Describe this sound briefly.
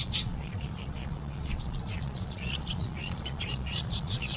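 Oriental reed warbler singing.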